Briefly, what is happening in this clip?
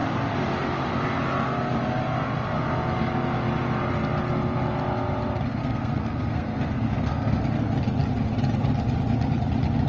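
Drag-race cars' engines at full throttle on a drag strip.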